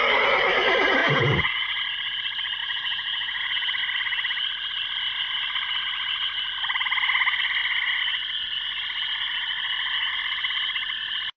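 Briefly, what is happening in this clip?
A dense chorus of frogs and insects trilling steadily.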